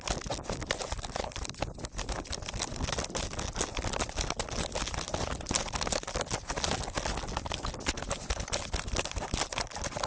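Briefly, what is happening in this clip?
Constant scraping, knocking and wind noise from a phone taped to a moving dog's collar, the microphone rubbed against the collar and fur and jolted with each movement.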